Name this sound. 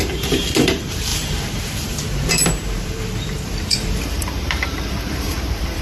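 tools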